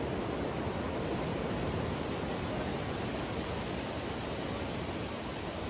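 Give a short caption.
Ocean surf breaking and washing up a sandy beach.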